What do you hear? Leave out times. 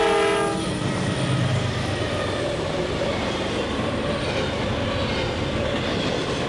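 A Norfolk Southern GE C44-9W locomotive's horn blows for a grade crossing in broken blasts.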